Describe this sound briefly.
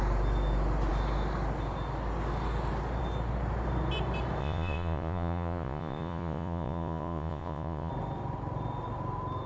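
Road traffic heard from a moving motorbike: engines running over a steady low rumble.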